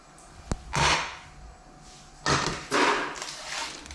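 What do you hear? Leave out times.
Irregular thuds and knocks of kitchen handling, some in quick pairs: a frying pan shifted and set down on a glass hob and other items put down nearby.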